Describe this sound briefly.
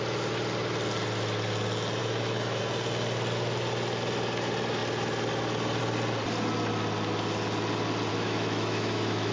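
A large vehicle's engine running steadily.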